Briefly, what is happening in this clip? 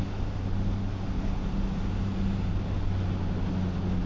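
Azimut flybridge motor yacht's engines running at speed, a low steady hum over the rush of its wake and the breaking waves.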